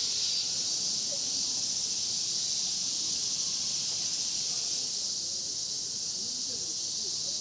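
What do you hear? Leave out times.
A dense chorus of summer cicadas buzzing, a steady, loud high-pitched drone.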